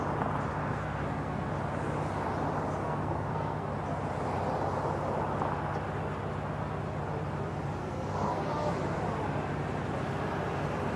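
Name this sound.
car engine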